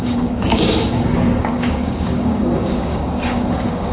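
A door clunking once, sharply, about a second in, followed by a couple of faint clicks, over a steady low hum.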